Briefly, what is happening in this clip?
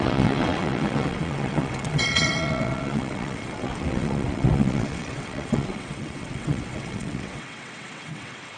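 Heavy rain pouring steadily, broken by two loud thunderclaps.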